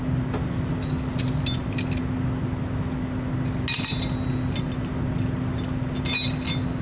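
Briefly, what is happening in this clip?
Metal clinks and rattles of a steel mounting bracket and small bolts being handled and tried against a truck APU's exhaust pipe, in scattered short strikes.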